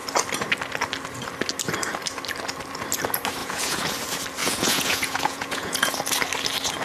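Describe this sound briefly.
Close-miked eating of a large red prawn: small crackles and clicks of the shell being pulled apart.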